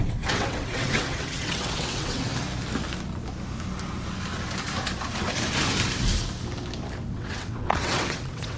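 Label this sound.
footsteps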